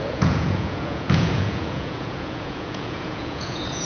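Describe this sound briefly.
Basketball bouncing on a hardwood gym floor.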